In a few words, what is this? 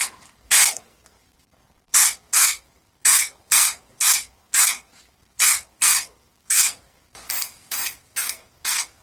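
spray paint can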